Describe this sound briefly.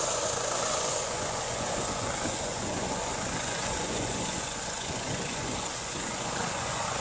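Police helicopter's turbine and rotor noise as it flies in low and comes down to land, growing steadily fainter as it moves away to the far side of the field.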